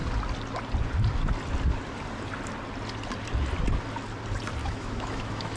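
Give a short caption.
Sea kayak under way with a Greenland paddle: water splashing and dripping off the blades and lapping at the hull, with many small splash ticks. Several irregular low thumps stand out.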